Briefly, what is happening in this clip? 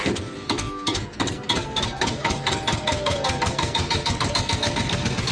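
Engine starting and running: a run of pulses that speeds up steadily, like an engine catching and revving up to a fast, even rattle.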